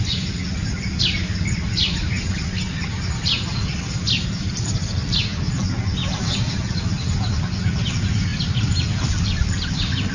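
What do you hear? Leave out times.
Wild birds calling.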